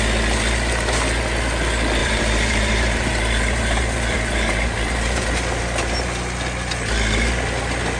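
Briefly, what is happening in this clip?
Heavy earthmoving machinery engines working.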